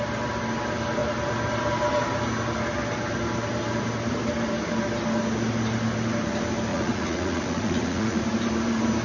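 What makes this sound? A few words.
industrial furnace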